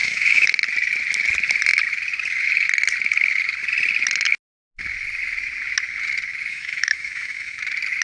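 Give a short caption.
A frog chorus.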